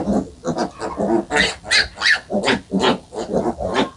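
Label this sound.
pig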